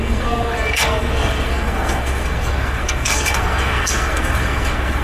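Loose metal bolts and fittings clinking in the hand during hand work on an air compressor head: a sharp click about half a second in, and a couple of lighter clicks around four seconds.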